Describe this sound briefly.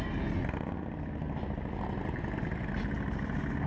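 Motorcycle engines running at low speed, a steady low rumble heard from on a moving motorcycle among many others.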